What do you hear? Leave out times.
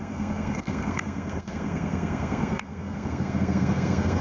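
Road traffic rumbling steadily in the background.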